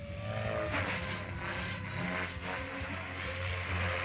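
Radio-controlled model helicopter flying, its main rotor and motor running with a steady low drone and a high hiss.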